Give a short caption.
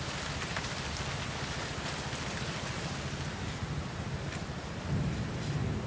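A person splashing through muddy floodwater, under a loud, steady rushing noise that lasts throughout.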